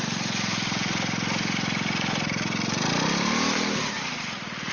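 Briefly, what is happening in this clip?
Small kart engine on a motorized tricycle running under way, its pitch rising and falling as the throttle is repeatedly opened and eased.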